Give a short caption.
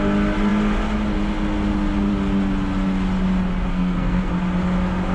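Toyota MR2 AW11's mid-mounted twin-cam inline-four held at high revs, heard from inside the cabin in a tunnel. The engine note sags slowly.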